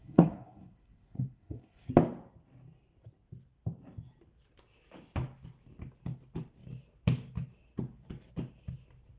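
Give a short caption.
Hands handling soft yeast dough, lifting it from a bowl and pressing and patting it flat on an oiled worktop: an uneven run of soft slaps and thuds.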